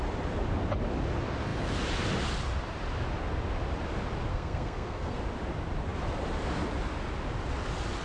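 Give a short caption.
Rough ocean surf breaking and washing against a rocky shore, with wind buffeting the microphone. The noise is continuous.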